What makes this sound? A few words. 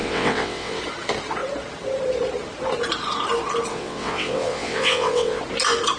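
paper bag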